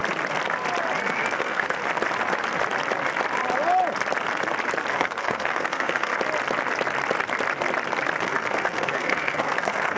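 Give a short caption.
Audience applause, steady and sustained, with voices calling out here and there through the clapping.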